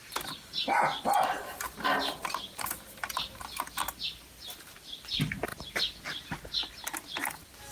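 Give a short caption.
Scattered clicks and taps of hands handling a coffee machine's plastic casing, front dial and side panel.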